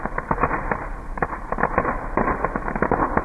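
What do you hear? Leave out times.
Campfire crackling.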